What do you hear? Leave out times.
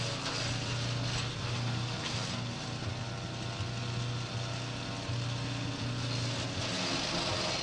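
Engine-driven garden wood chipper running steadily.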